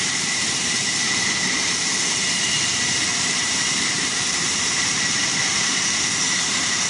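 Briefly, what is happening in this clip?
Large vertical band saw cutting lengthwise through a log: a steady high-pitched whine over a hiss, running evenly throughout.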